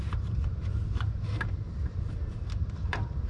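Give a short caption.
Scattered sharp clicks, taps and scrapes of long-nose pliers and gloved hands working on engine-bay parts.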